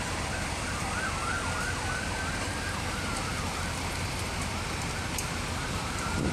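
Emergency-vehicle siren heard faintly over the steady noise of fire engines at the scene, sounding in quick rising-and-falling yelps, then changing to a slower rising wail near the end.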